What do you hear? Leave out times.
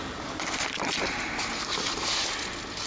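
Handling noises as a person gets into a minivan's driver's seat: about five sharp clicks and knocks.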